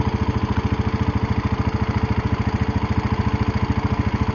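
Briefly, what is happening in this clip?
Small off-road vehicle engine idling steadily close by: one even hum that holds the same pitch throughout, with no revving.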